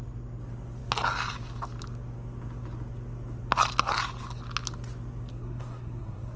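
A metal teaspoon scooping chopped pecans out of a plastic bowl: three brief crunching scrapes, roughly every two and a half seconds, over a steady low hum.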